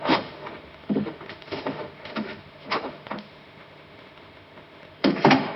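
A wooden room door being opened, then a few light knocks and steps. Near the end comes a louder knock, as of the door being shut.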